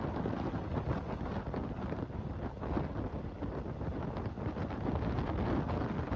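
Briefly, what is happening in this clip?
Wind buffeting the microphone: a steady, loud rumbling noise with no let-up.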